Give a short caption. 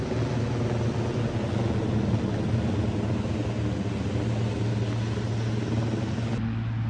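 Helicopter flying low overhead: a loud, steady engine-and-rotor drone with a low hum.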